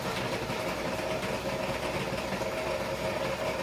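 Small countertop blender running steadily at full speed, blending ice cream, cream soda and chunks of ice.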